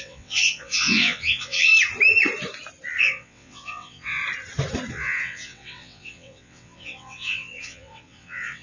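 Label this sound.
crow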